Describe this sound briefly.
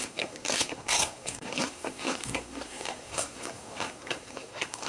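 Crisp-crusted bread being bitten and chewed close to the microphone: a run of irregular, crackly crunches.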